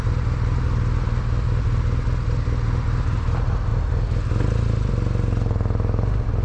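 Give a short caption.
2019 BMW R nineT Pure's boxer twin engine running steadily.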